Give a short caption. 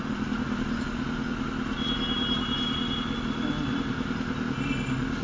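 Kawasaki Z800's inline-four engine running at a steady low idle, an even hum with no revving.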